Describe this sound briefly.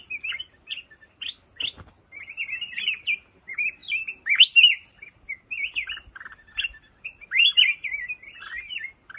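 Black-crested bulbul singing.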